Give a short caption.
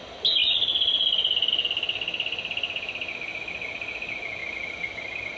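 Groundhog (woodchuck) whistling, heard through a baby monitor.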